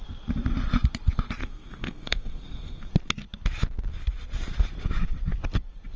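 Wind buffeting the microphone of a handheld action camera on a swinging thrill ride: a constant low rumble with many sharp knocks and rattles.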